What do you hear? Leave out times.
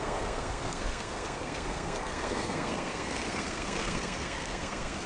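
Seawater washing and foaming over a rocky shore ledge: a steady rush of small surf.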